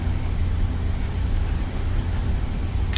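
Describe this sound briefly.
Steady low hum of classroom room noise, with a few faint, brief scratches of a felt-tip marker drawing on paper.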